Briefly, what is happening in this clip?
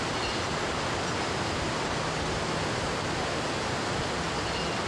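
Steady rushing of water over a river dam.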